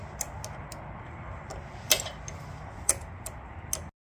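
Light metallic clicks from a socket wrench on a hydraulic disc brake caliper's bleed screw as it is tightened shut while bleeding the brake. There are about half a dozen irregular clicks, the loudest about two seconds in, over a low steady background hum.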